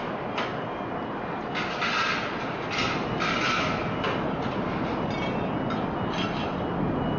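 Steady mechanical noise broken by short, bright hissing bursts, several in the middle and another near the end.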